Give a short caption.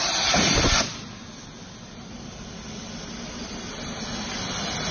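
160 A CNC plasma cutting torch cutting steel plate: a loud, steady hiss of the plasma arc and its air jet.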